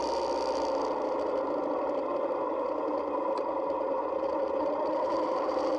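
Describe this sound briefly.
Yamaha Midnight Star 1900's V-twin engine running steadily under way, picked up by a camera mounted on the motorcycle, with wind and road noise.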